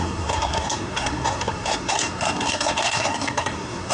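Irregular clicks and clatter of small plastic toy parts being handled and sorted through, coming thickest about two to three seconds in.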